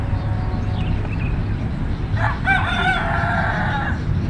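A rooster crowing once, one call of under two seconds a little past the middle, over a steady low rumble.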